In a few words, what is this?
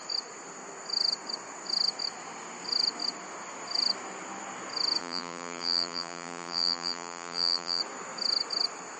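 cricket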